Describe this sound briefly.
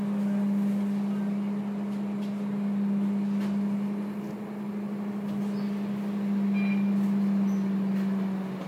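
Scania K230UB city bus's nine-litre five-cylinder diesel and drivetrain, heard from inside the passenger cabin while under way: a steady low drone that swells and eases in loudness several times.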